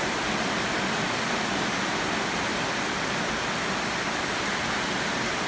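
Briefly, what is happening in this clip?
Steady rain falling on roofs and trees, an even hiss throughout.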